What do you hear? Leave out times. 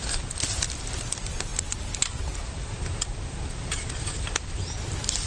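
Open wood fire crackling with sharp, irregular snaps over a steady low rumble.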